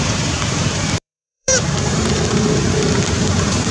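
Steady rain falling on rock and foliage, a continuous even hiss. It breaks off completely for about half a second a little over a second in.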